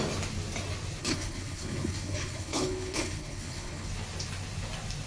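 Garlic and onion sautéing in oil in a pan, with a few sharp taps of a utensil against the pan, the loudest two close together about three seconds in.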